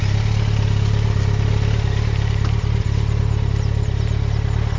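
Motorcycle engine running steadily at an even low pitch, close by, then cutting off suddenly at the very end.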